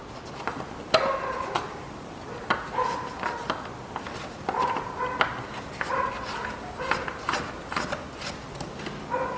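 A dog whining in short, repeated high whimpers, with a few light clicks from the oil filler cap being handled and screwed shut.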